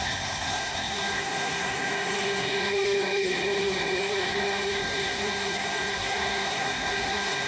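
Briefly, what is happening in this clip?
Electric spindle motor of a home-built CNC router spinning up.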